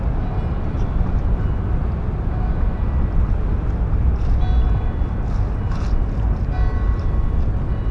molo Audace, Trieste, Italy - sea gull
morning sea hearers / seerers
project ”silent spaces”